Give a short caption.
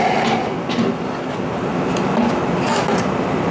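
A few faint clicks and knocks of hard plastic blower parts being handled and set against each other on a wooden workbench.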